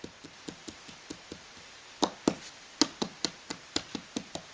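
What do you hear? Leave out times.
A lop-eared rabbit hopping across a wooden floor.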